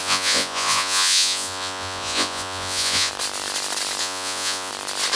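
Plastic trash bag rustling and crinkling as it is handled in a trash bin, with irregular crackles.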